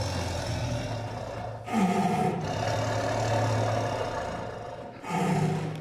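Tiger growling deeply and steadily, breaking into louder snarls twice, about one and a half seconds in and again about five seconds in.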